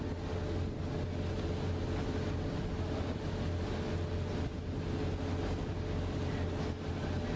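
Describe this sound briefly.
A boat's engine running steadily with a constant low hum, with wind on the microphone.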